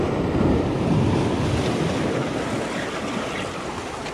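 Sea waves breaking and washing over shoreline rocks, with wind buffeting the microphone; the surge eases off a little toward the end.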